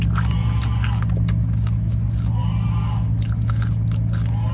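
Crunchy chewing of fried snake with crisp, fried-crunchy skin: a rapid, irregular series of sharp crunches.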